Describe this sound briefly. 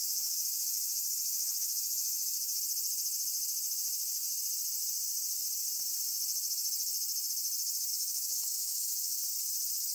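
Steady, high-pitched insect chorus of summer crickets or cicadas, unbroken throughout.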